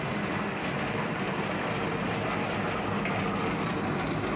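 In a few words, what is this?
briquette machine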